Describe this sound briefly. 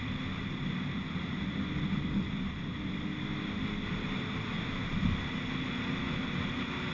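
Lotus Elise S1 111S's four-cylinder Rover K-series VVC engine, running on bioethanol, driving up a mountain road under load over steady wind and road noise.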